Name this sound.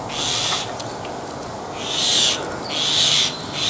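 myna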